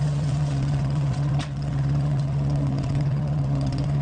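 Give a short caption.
Homemade leaf vacuum on a Wheel Horse garden tractor running steadily: a loud, even engine drone with rushing air as raked leaves are sucked into its intake hose, and brief rattles now and then.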